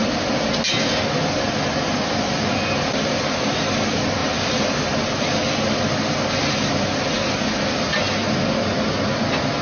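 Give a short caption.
Laser cutting machine working on steel.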